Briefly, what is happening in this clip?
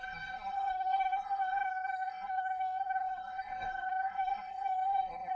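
Federal Signal 2001-130 rotating warning siren sounding a steady tone at a level pitch.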